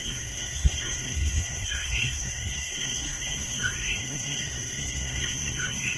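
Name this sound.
coqui frog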